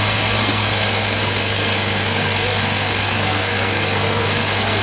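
A tractor engine running steadily at idle, a low even hum that holds without change.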